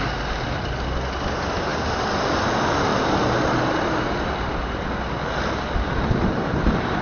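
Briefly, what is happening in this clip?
Traffic noise heard from a moving motorcycle.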